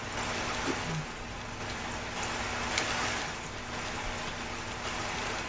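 Steady hiss with a faint low hum: background room and recording noise, with one faint click about two and a half seconds in.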